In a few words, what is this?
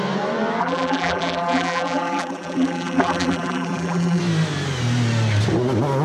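race car engine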